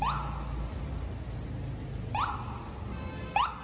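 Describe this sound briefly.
Police motorcycle sirens, two NYPD bikes responding through city traffic.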